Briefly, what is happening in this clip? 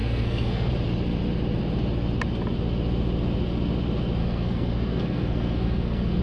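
Outrigger fishing boat's engine running steadily under way.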